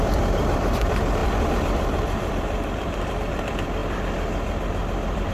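Jeep Gladiator Rubicon's engine idling, a steady low rumble, with a couple of faint clicks about a second in.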